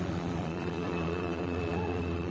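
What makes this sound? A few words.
background noise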